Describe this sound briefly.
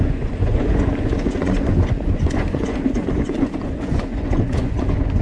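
Mountain bike riding fast down a dry dirt trail: tyres running over loose dirt and rocks and the bike rattling and clicking over bumps.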